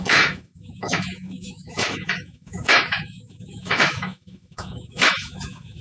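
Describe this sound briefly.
A kitchen knife chopping garlic on a plastic cutting board.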